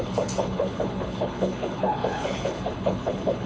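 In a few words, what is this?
medical equipment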